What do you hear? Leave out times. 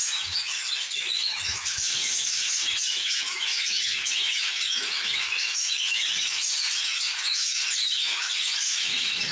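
Budgerigars chattering and chirping all at once, a dense, unbroken din of many small calls.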